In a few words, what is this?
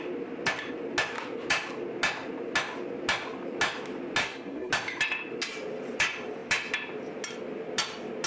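hammer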